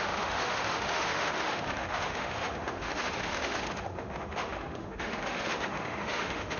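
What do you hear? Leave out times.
Wind rushing over the microphone of a moving vehicle, mixed with road and tyre noise: a steady rushing hiss that swells and dips a little.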